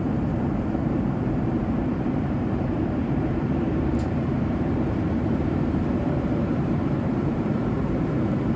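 Steady, even low rumble of a moving vehicle.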